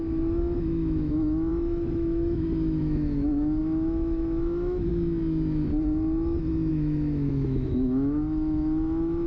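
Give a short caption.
Motorcycle engine running at a steady cruising speed under way.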